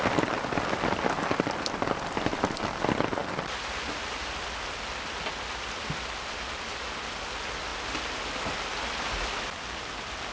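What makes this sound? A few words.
rain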